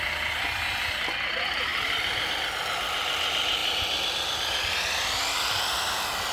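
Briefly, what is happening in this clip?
Radio-controlled scale trucks running: a steady whine of motors and gears, with tones that slide up and down in pitch as they change speed.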